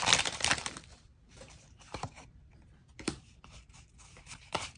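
Foil wrapper of a Pokémon Battle Styles booster pack crinkling and tearing as it is ripped open, for about the first second. After that come a few brief, soft rustles and taps as the cards are slid out and handled.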